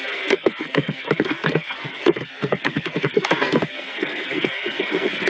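Computer keyboard being typed on: a run of many quick, irregular key clicks.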